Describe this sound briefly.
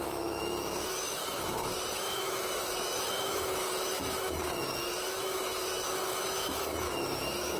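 Electric hand mixer running steadily, its two beaters whipping a thick bowl of shea butter; a motor whine whose pitch wavers slightly as the beaters work through the butter.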